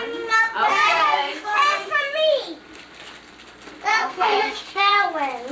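Young children's voices talking in short stretches, with a brief lull a little after the halfway point.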